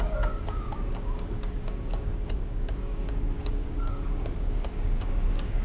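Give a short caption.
Wire pins of a small slicker brush tapping and lifting in a matted Yorkshire terrier coat.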